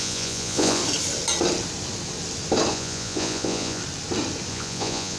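Red chilli and onion masala sizzling gently in a stainless steel kadai while a steel spoon stirs it, scraping and clicking against the pan several times.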